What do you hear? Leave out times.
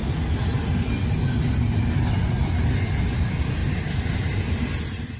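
Double-stack intermodal container train rolling past close by: a steady rumble and rattle of steel wheels on rail and well cars.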